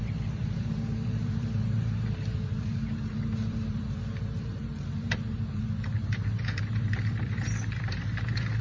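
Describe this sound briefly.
Steady low engine hum, like a motor vehicle idling.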